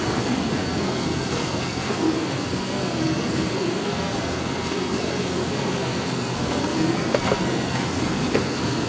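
Eagle CP60H pyramid-style angle roll running, its rolls turning as a length of steel angle iron feeds through and is bent to a four-foot radius. A steady mechanical running noise, with a few faint clicks in the second half.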